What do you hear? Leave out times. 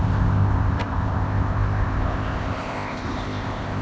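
Steady road traffic noise, the rush of cars passing on a busy road.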